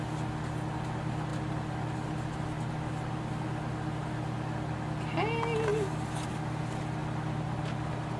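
A steady low machine hum with a constant faint whine above it, unchanging throughout, like a fan or room appliance running.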